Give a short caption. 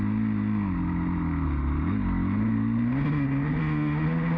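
Enduro dirt bike engine under way.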